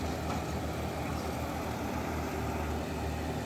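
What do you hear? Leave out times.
Caterpillar E200B excavator's diesel engine running steadily, its low drone swelling briefly as the machine works its hydraulics, with a few short sharp knocks.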